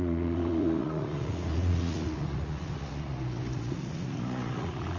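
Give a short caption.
Volkswagen Golf 7 R's turbocharged 2.0-litre four-cylinder, Stage 2 tuned with a fully decatted Armytrix exhaust, loud, revving up and dropping back over and over as the car accelerates and lifts off on wet pavement.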